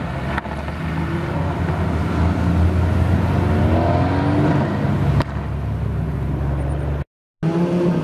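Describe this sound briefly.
Mercedes-AMG GT S twin-turbo V8 through a loud Per4mance aftermarket exhaust: held at a steady rev.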